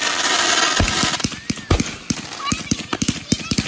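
Fireworks going off: aerial bursts with loud bangs about a second and one and a half seconds in, then a rapid run of crackling pops near the end.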